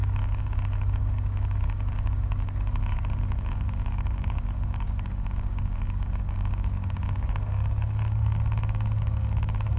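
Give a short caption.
Light aircraft's engine and propeller droning steadily, heard from inside the cockpit.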